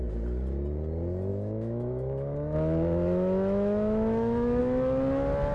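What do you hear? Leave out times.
Suzuki Hayabusa's inline-four engine pulling hard under acceleration.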